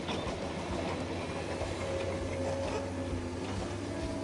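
Radio-controlled model excavator working, a steady electric-motor whine with gear rattle and clicks as it swings its arm and bucket over the dump truck.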